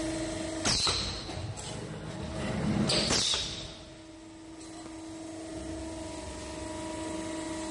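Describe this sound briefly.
Electric kettle trimming and crimping machine running with a steady hum, with sharp metal clanks and a scraping rasp as the stainless steel kettle body is worked on its fixture.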